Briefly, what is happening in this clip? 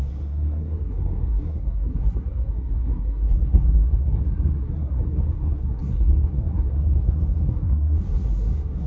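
Steady low rumble of road and engine noise inside a moving car's cabin, heard throughout without any marked change.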